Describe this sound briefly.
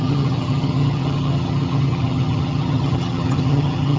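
A steady low machine hum with a faint hiss over it, unchanging and without clicks or other events.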